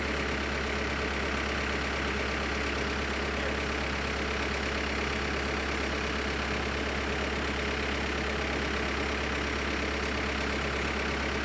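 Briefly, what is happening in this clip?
Backhoe's diesel engine idling steadily, a constant low drone with no change in speed.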